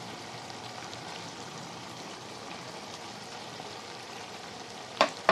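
Chicken liver masala sizzling and bubbling in a frying pan, a steady frying hiss. Near the end come two sharp clicks about a third of a second apart.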